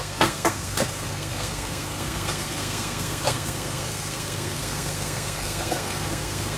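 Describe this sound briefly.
Halloumi grilling cheese frying in a pan.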